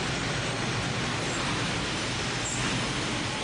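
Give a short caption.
Freight train of high-sided open wagons rolling past close by.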